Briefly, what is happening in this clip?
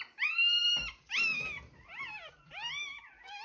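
Newborn German Shorthaired Pointer puppy crying.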